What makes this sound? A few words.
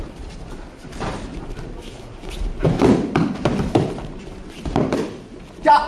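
padded stick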